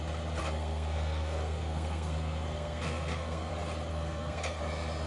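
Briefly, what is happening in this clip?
Diesel engine of a Hyundai 55W-9A wheeled mini excavator running steadily while it digs a trench, with a few short clanks.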